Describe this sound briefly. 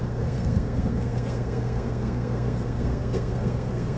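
Steady low hum of background machinery, with faint scrapes and small clicks of a knife trimming silver skin from a monkfish tail.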